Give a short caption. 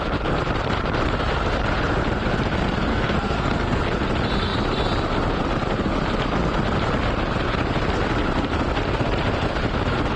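Steady wind rush on the microphone of a moving Honda ADV 160 scooter, with its single-cylinder engine running underneath at cruising speed.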